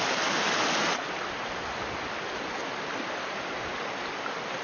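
Stream water rushing steadily over rocks; the rush is louder for about the first second, then drops suddenly to a quieter, even flow.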